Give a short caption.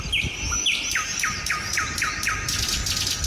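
Garden birds chirping and trilling throughout.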